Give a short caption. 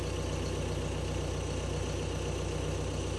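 Farm tractor's diesel engine running.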